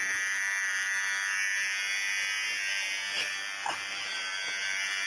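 Electric hair clippers running with a steady buzz as they shave a head close.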